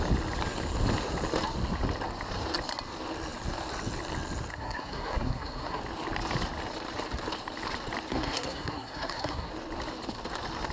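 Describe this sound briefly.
Mountain bike descending a dirt singletrack: wind rumbling across the GoPro's microphone, with tyres rolling over dirt and the bike rattling over bumps.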